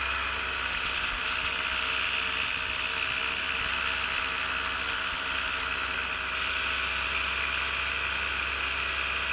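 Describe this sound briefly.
Ultralight aircraft engine running steadily in flight, its pitch wavering only slightly, with wind rushing past the open airframe.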